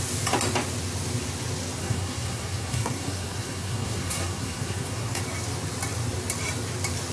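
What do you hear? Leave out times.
Diced onions frying in hot oil in an aluminium pan, sizzling steadily as a metal spoon stirs them.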